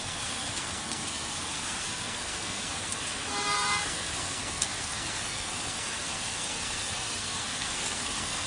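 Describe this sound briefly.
Traffic on a wet city street: a steady hiss of tyres on the rain-soaked road over a low engine rumble.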